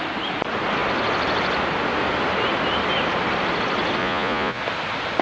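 Steady outdoor forest ambience: an even rushing hiss with a few faint, high chirps, stepping up slightly in level about half a second in.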